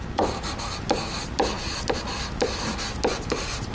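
Stylus writing on a tablet screen: faint scratching broken by sharp taps about twice a second as the tip meets the surface for each letter.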